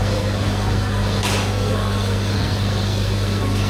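A steady low electrical hum, with one sharp click about one and a half seconds in.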